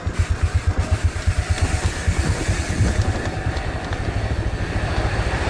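Mountain bike riding fast down a rough dirt trail: rumble and rattle of tyres and frame with wind noise on the microphone, building toward the end. Under it a low rapid throbbing, about seven beats a second, fades out in the first half.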